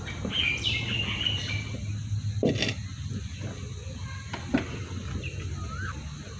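Wood fire burning in a clay hearth, with birds chirping in the background. A sharp knock comes about two and a half seconds in and a softer one about two seconds later.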